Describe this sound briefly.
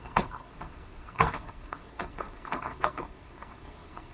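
Irregular light clicking and ticking, some single clicks and some quick clusters, faint over a quiet room background.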